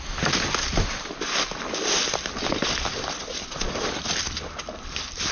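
Dry cut branches and brush rustling and crackling as they are dragged over the ground and thrown onto a brush pile, with several sharp twig snaps and footsteps.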